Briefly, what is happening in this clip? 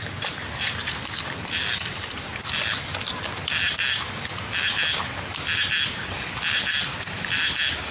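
Macaque eating rambutan fruit: scattered sharp clicks and crunches of chewing and peel being torn.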